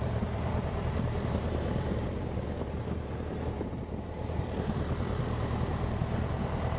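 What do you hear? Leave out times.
Light aircraft engine and propeller running with a steady drone, heard from inside the cabin.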